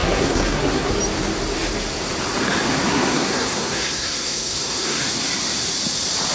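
Steady outdoor ambience, a soft even hiss, with a low hum underneath that fades out about two seconds in.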